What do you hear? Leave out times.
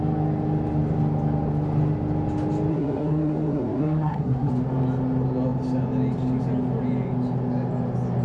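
Inside a 1991 Orion I transit bus under way: the Detroit Diesel 6V92 two-stroke V6 diesel drones steadily.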